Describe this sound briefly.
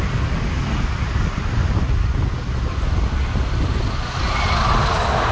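Wind buffeting the microphone over a steady engine and road rumble, riding high on a moving tour bus.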